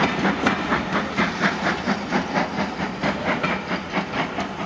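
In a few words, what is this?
train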